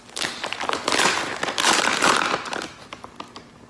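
Plastic jerky pouch being opened: a run of loud crinkling and tearing from about half a second in, dying away after about three seconds into a few faint rustles.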